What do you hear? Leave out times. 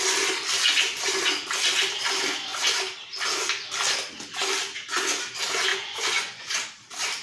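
Cow being milked by hand: jets of milk squirting from the teats into a pail of milk, a steady hissing, frothing stream.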